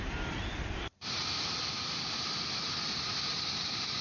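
Rushing floodwater and mud flow: a loud, low rumbling rush that cuts off about a second in, followed by a steadier, higher hiss of rushing water.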